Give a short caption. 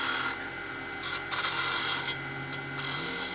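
Bowl gouge cutting a spinning padauk blank on a Nova Comet II wood lathe: a scraping hiss of the cut in several passes with short pauses.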